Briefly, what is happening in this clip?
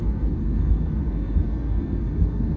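Cabin noise of a Boeing 737-800 taxiing: a steady low rumble from its CFM56 engines at taxi power and its wheels on the taxiway.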